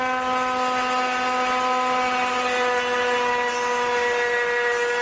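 Handheld electric wood router running at full speed as it cuts a rebate along the sides of a wooden tray: a steady high whine of several tones whose pitch sags slightly under the load.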